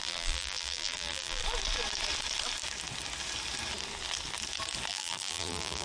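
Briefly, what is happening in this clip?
Hot fat sizzling, with many sharp pops and crackles from freshly pan-fried meat.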